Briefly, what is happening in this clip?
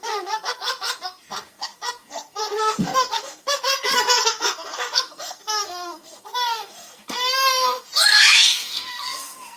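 A baby laughing in long strings of quick belly laughs and giggles.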